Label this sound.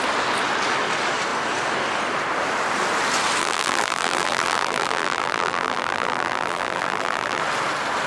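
traffic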